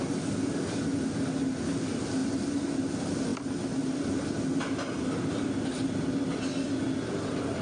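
A commercial wok burner and the kitchen's exhaust hood running with a loud, steady rush and a constant hum, with a few sharp clinks of a metal ladle against the wok.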